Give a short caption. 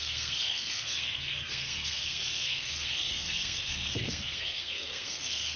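A flock of budgerigars chattering and warbling without a break, a dense, scratchy twittering, with a low steady hum underneath.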